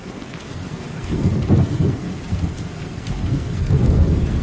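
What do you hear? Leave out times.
Thunderstorm: steady rain falling, with two long rolls of thunder.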